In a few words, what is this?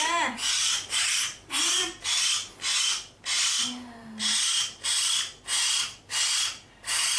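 myna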